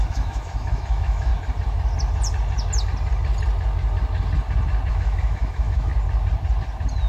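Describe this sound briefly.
Diesel engine of an EMD G22U locomotive running with a steady low rumble as the train approaches slowly. Birds chirp briefly a few times over it.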